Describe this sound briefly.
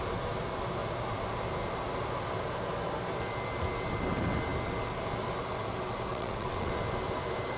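Cessna Caravan amphibian's Pratt & Whitney PT6A turboprop engine and propeller running at low power as the floatplane taxis on the water, heard from inside the cockpit.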